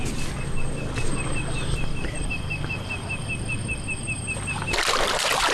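Bare feet walking through soft mud among mangrove roots. About four and a half seconds in, a louder splashing starts as a foot steps into shallow water.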